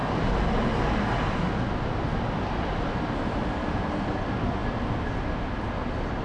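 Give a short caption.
Steady city street ambience: a continuous wash of road traffic noise from passing cars, with no single event standing out.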